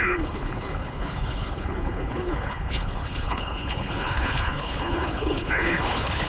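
Domestic pigeons cooing: several short, low coos a second or two apart over a steady low rumble of background noise.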